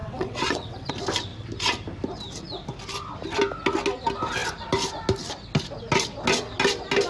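Chickens clucking in short, repeated calls over a run of sharp clicks and scrapes. Near the end, a steel bowl is scraped out.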